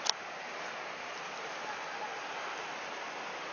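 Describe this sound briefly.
Small waves breaking and washing onto a sandy shore, a steady even rush of surf.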